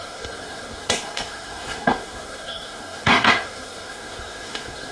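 Handling a spice jar while shaking ground cinnamon into a pot: a few sharp clicks and taps, the loudest a quick double click a little past three seconds in.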